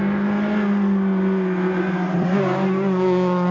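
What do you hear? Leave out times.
Rally car engines held at high revs as they pass through a bend.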